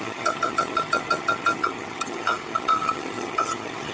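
Measuring cup tapped against the rim of a glass mixing bowl to knock out thick buttermilk: a quick run of about nine ringing clinks, around six a second, then a few slower taps.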